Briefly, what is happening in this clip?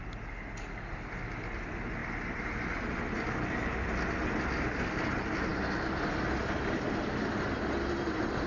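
Alco diesel locomotive pulling away and passing close by, its engine running steadily.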